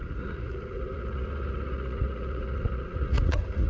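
A small boat's outboard motor runs steadily while the boat is under way. Wind rumbles on the microphone, and there are two sharp knocks a fraction of a second apart about three and a half seconds in.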